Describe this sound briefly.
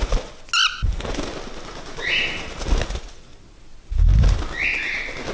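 Pet parrot calling indoors.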